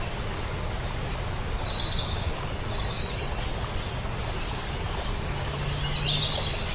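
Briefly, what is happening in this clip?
Small birds chirping in short, scattered calls and quick whistled glides over a steady background hiss: a countryside nature ambience.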